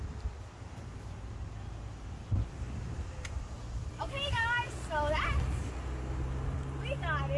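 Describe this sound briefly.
Low rumble of wind on a phone microphone.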